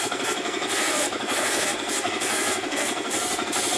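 Compressed-air paint spray gun hissing in repeated short bursts as paint is sprayed onto fibre statues, over the steady fast chugging of the air compressor that feeds it.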